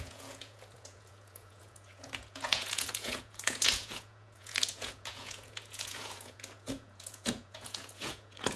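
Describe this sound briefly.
Crunchy slime studded with small beads being squeezed, pressed and stretched by hand, crackling in short irregular bursts.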